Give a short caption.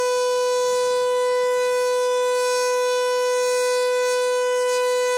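American Signal T-121 electromechanical tornado siren sounding a steady alert tone, one loud unbroken pitch with many overtones, as in a monthly test of the warning system.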